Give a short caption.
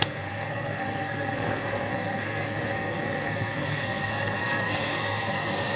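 Gas brazing torch hissing steadily as its flame heats the pinched-off copper charging tube of a refrigerator to seal it permanently.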